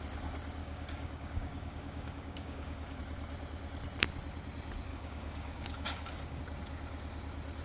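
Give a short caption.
An engine running steadily.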